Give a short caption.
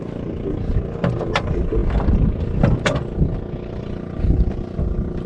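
An engine running steadily, with a few sharp clicks and knocks over it.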